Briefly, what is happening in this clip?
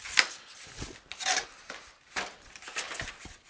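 Cardboard packaging being pulled open and handled: irregular rustling and scraping of cardboard flaps, with a few sharper scuffs and soft knocks.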